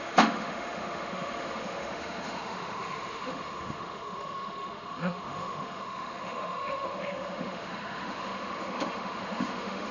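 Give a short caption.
A motor vehicle's engine idling steadily, with a held whine over its hum.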